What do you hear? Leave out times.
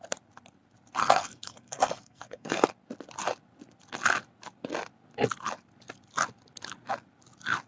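Close-miked crunching of thin fried vegetable crackers being bitten and chewed: a quick, irregular run of crisp crunches.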